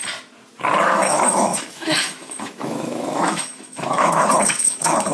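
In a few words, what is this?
dog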